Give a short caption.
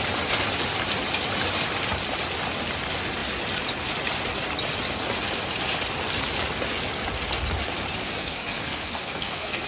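Hail pelting down hard: a dense, steady patter of hailstones striking the deck and patio furniture.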